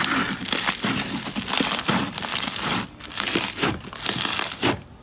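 Grainy pink slime being squeezed and kneaded by hand, crackling and crinkling in quick irregular bursts; it fades out about five seconds in.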